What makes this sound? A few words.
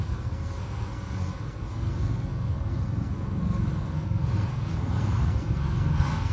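background noise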